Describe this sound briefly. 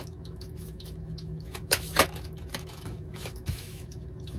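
A deck of tarot cards shuffled by hand.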